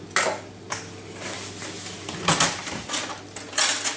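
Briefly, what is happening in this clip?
Fork beating raw eggs in a glass bowl.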